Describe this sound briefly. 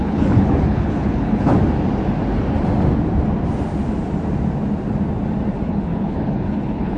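Stockholm Metro C6 subway car running along the line, heard from inside the passenger compartment: a steady rumble with a low hum.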